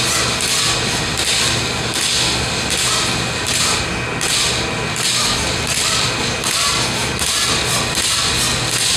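Salto-1P, a small single-legged jumping robot, hopping repeatedly: a short rush of high-pitched whirring and scuffing comes with each hop, about every three quarters of a second.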